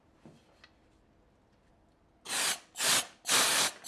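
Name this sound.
compressed air can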